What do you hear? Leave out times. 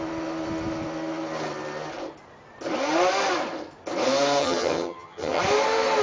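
Water-cooled brushless electric motor of a 32-inch fiberglass RC boat.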